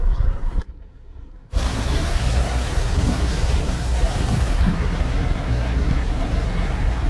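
Wind buffeting the microphone over the rush of the sea aboard a sailing catamaran beating into the wind, after a short quieter break about a second in.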